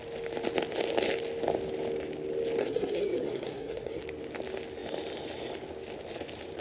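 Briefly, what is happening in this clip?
Dry twigs and leaf litter crackling and snapping as the riders push through brush off the trail.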